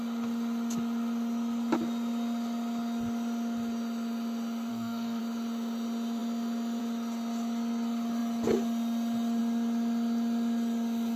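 Steady electrical hum with a few overtones, with a faint click about one and a half seconds in and another near the middle.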